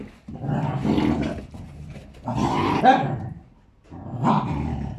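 Mother dog growling and snarling at her puppies in three rough bouts as they crowd her to nurse: a weaning warning that sounds fiercer than it is.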